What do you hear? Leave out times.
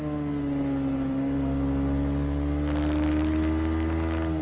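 Honda CB500 parallel-twin engine under way on the road.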